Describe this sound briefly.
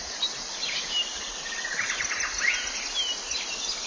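Outdoor nature ambience of many birds chirping and calling over a constant high insect drone.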